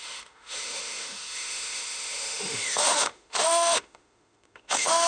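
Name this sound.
power drill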